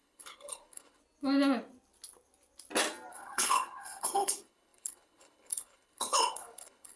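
Metal spoons and forks clicking and scraping against bowls during fast eating of noodles, with a few short wordless vocal sounds, one of them falling in pitch near the end.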